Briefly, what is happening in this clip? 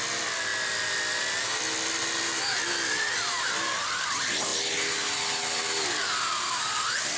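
Small quadcopter drone's electric motors and propellers whining in flight, the pitch rising and falling constantly as the throttle is worked to keep the drone under control.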